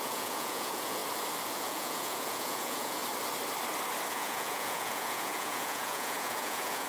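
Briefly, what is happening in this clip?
Flood-swollen mountain stream rushing over boulders in whitewater.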